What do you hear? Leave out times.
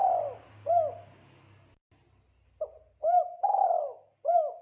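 Caged dove cooing.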